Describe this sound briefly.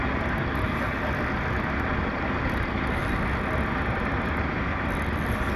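Steady rushing noise aboard a small boat at sea.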